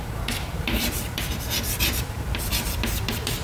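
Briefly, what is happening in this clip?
Chalk writing on a chalkboard: a string of irregular short taps and scratchy strokes.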